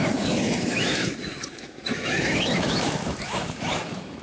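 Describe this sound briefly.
Traxxas Maxx RC monster truck's brushless electric motor revving under full throttle, its whine rising and falling in pitch, with tyre noise over gravel. It comes in two surges.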